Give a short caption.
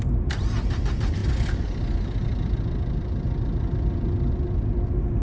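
A car running, heard from inside the cabin as a steady low engine and road rumble.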